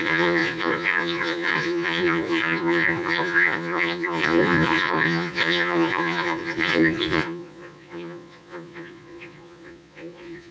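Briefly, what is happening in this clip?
Lake water splashing and sloshing against an amphibious floatplane's float right at the microphone, over a low steady hum.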